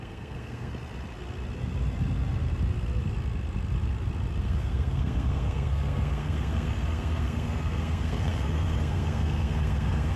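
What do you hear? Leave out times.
Kubota tractor's diesel engine running under load while its rotary tiller churns wet paddy mud.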